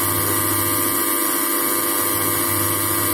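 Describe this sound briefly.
Videocon washing machine's wash motor running with water in the tub: a steady mechanical hum and hiss.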